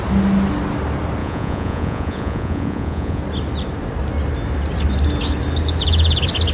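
Soft ambient background track: a steady low drone and hiss with a few sustained low notes, and rapid high bird-like chirps about five seconds in.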